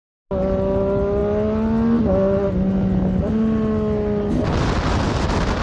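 After a half-second gap, a sportbike engine runs steadily at cruising speed from the rider's seat, its pitch dipping briefly twice. About four seconds in this gives way to a loud, even rush of wind over a helmet camera's microphone on another motorcycle at motorway speed.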